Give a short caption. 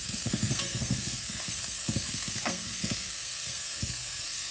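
Food frying in oil in a cooking pan, sizzling steadily, while it is stirred now and then, the utensil scraping and knocking against the pan.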